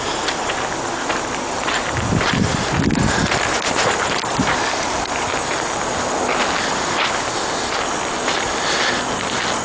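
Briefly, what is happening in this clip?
Footsteps of a person walking on a sandy dirt road: an irregular run of short crunches and scuffs on sand and grit.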